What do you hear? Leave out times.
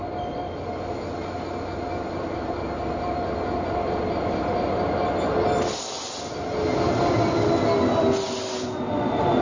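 Class 66 diesel-electric locomotive, with its two-stroke EMD V12 engine, running slowly past at close range and growing steadily louder, with a steady drone.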